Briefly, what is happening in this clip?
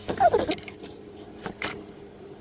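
Gloved hands handling the loose wires of a car's wiring loom: scattered small clicks, rattles and rustles.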